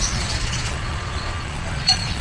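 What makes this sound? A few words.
spoon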